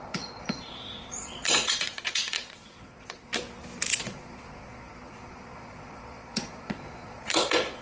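Socket wrench ratcheting in short runs of clicks, with single metallic clicks between them, as the cylinder head nuts of a 2001 Yamaha YZ125 two-stroke are tightened to torque.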